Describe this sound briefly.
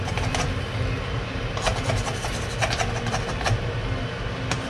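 Egg omelette sizzling in oil in a hot frying pan, with a few short scrapes and taps of a spatula against the pan.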